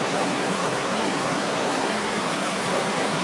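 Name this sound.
stream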